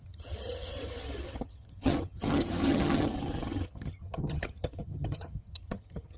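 Electric drill running in two short spells, driving small screws into wood, the second spell louder. Sharp clicks and knocks of handling follow.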